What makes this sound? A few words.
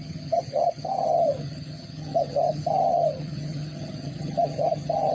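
dove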